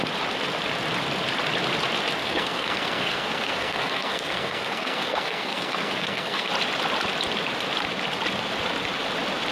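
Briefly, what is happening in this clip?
Clear mountain stream rushing over stones in a steady wash.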